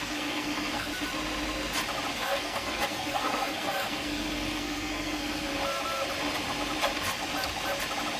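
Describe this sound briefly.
Prusa MK4 3D printer printing at high speed: its stepper motors whine in short tones that change pitch with each move, over a steady hiss.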